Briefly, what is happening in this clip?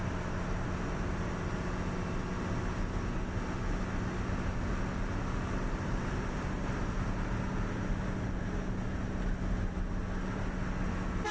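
Steady engine drone and road noise heard from inside a vehicle cruising at highway speed.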